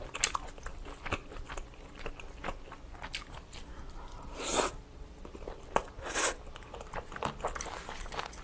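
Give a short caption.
Close-miked chewing of stir-fried pork tripe (gopchang) and sundae: a steady run of wet, sticky mouth clicks and chews.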